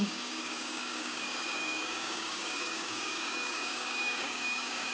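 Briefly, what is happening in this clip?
Lubluelu SL60D robot vacuum running steadily as it drives across a hard floor: an even whirr with a faint high whine.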